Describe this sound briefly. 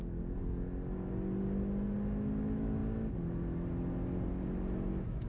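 Onboard sound of a VW Golf 7 GTI TCR's turbocharged four-cylinder engine under hard acceleration.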